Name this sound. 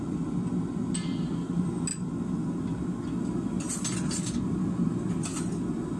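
metal tools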